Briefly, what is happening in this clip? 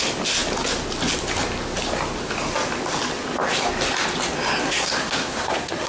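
Airedale terrier eating off a paper plate: soft, irregular clicks and crunches of biting and chewing.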